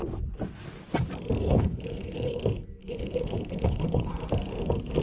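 Handling noise on a boat: irregular knocks and rustling as a fishing rod and gear are moved about on the deck, over a low rumble.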